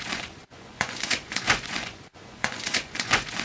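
Crisp crust of a freshly baked baguette crackling as a hand squeezes it, in three short bouts. The crackle shows how crispy the crust is.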